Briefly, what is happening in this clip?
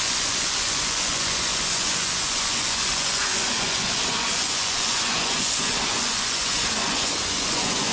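Pressure-washer wand spraying water against a truck: a loud, steady rush of spray.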